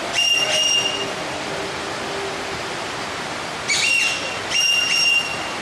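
A bird's clear whistled notes, all at about the same pitch: two short notes about half a second in, then a phrase of three or four about four seconds in.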